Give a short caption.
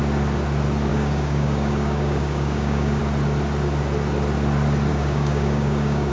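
A steady low hum at a constant pitch, loud and unchanging, with a faint hiss above it.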